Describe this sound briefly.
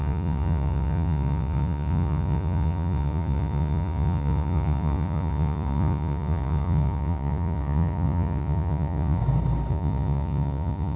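Small two-bladed helicopter running on the helipad: a steady low engine-and-rotor drone with a constant thin whine over it.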